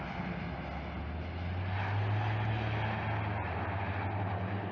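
Beech 1900's twin Pratt & Whitney PT6A turboprops and propellers giving a steady drone as the aircraft rolls out after landing, with a low hum that grows stronger about two seconds in.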